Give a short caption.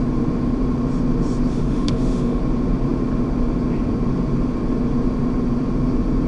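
Steady electrical hum and hiss of the recording.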